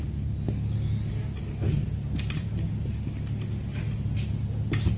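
Metal auto spade (a lever-frame digging fork) working garden soil: a string of sharp clicks and creaks from its pivoting steel frame and tines, over a steady low hum.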